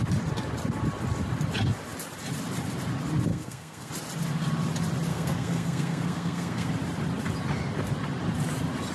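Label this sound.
yard work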